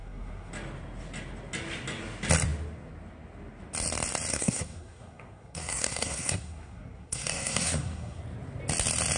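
Stick (arc) welding with a thin 2.3 mm electrode on thin-walled square steel tube: the arc crackles and sizzles in short bursts of under a second, struck and broken four times in the second half, a stop-start way of welding thin metal so it does not burn through.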